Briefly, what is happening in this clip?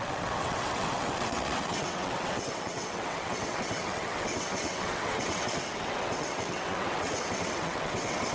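A Class 37 diesel locomotive hauling two steam locomotives passes at speed.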